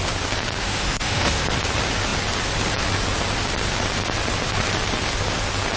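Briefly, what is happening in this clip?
Steady rain falling, an even patter with a few sharper single drops standing out here and there.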